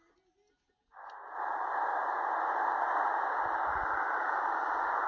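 XHDATA D-808 shortwave receiver's speaker hissing with steady band static, the set in upper-sideband mode tuned to 14,250 kHz on the 20-metre amateur band with no station on yet. The hiss comes in about half a second in after near silence and then holds steady and muffled, confined to the narrow voice passband.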